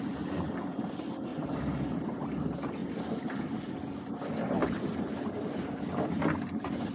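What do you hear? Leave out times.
A small boat's engine idling steadily, with wind buffeting the microphone.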